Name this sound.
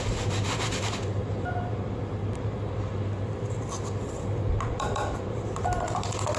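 slime cup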